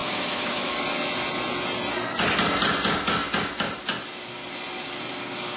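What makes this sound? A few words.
power hammer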